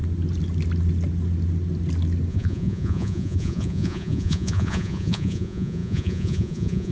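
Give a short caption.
Feet wading and splashing through shallow muddy paddy water.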